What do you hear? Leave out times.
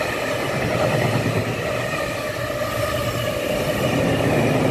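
EF210 electric freight locomotive and its long train of freight wagons passing at speed, wheels running over the rails with a steady high-pitched ringing on top.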